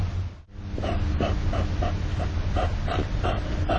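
European hedgehogs huffing in quick, rhythmic snorts, about three a second, starting about a second in after a brief dropout. This is the loud snorting of the hedgehog courtship 'carousel', in which the male circles the female. A steady low hum runs underneath.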